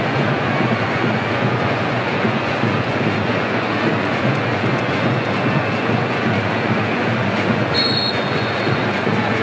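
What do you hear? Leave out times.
A large stadium crowd making a steady roar of noise after a goal.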